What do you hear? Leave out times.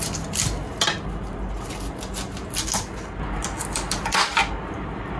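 Chef's knife cutting broccoli into florets on a plastic cutting board: scattered sharp taps and snaps.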